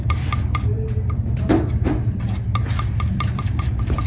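Metal palette knife mixing oil paint on a wooden palette, scraping softly with many light, irregular clicks and taps of the blade as yellow is worked into the mixture. A low steady hum runs underneath.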